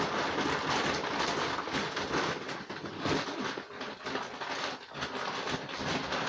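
Continuous rustling and crackling close to the microphone as a sack of dry dog feed is handled.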